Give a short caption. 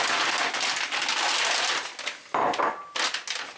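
Granular herb and curing-salt mix poured into a clear plastic bag over a wild boar leg, with the bag's plastic film rustling and crinkling as it is handled.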